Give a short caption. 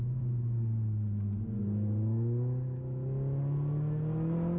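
Lotus Elise S220's supercharged 1.8-litre four-cylinder engine, fitted with a Lotus Stage 3 exhaust, heard from inside the cabin while lapping a track.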